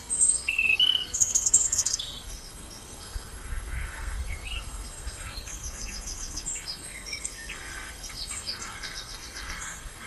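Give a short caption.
Several small birds singing and calling, with repeated short chirps and fast, high trills, over a faint low rumble of wind.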